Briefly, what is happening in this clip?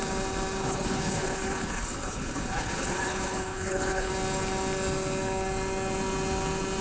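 72cc Polini-kitted Honda Dio two-stroke scooter engine at full throttle through a prototype S23 expansion-chamber pipe, holding a steady high-rpm note as the variator keeps it up in the revs.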